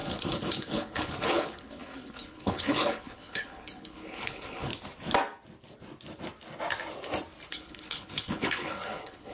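Chef's knife cutting a raw beef roast into pieces on a plastic cutting board: irregular scrapes and knocks of the blade on the board. One sharp knock about halfway through is the loudest.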